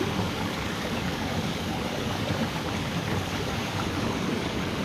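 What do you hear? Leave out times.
Shallow, rocky mountain stream running over stones: a steady, even rush of water.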